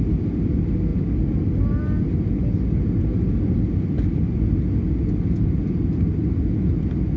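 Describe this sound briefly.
Steady low rumble inside an airliner's cabin on final approach: jet engines and airflow heard through the fuselage, with a faint steady whine above it.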